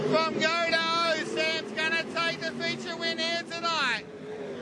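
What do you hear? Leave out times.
Sprint car V8 engines at race speed on the dirt oval, the engine note swelling and falling as the cars power through the turns.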